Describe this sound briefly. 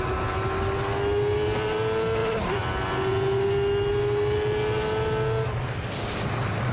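A 1000cc superbike's engine at high revs, heard from on board at track speed.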